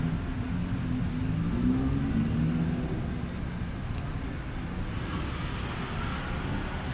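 Street traffic, with a motor vehicle's engine running close by. A broader hiss of passing traffic comes in just past halfway.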